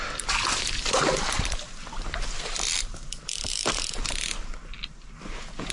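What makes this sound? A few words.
fly reel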